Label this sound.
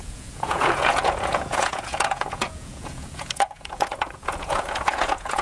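clam shells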